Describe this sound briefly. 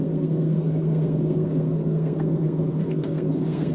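Jet airliner cabin noise while taxiing after landing: the engines running at idle give a steady drone with a low, even hum, heard from inside the cabin.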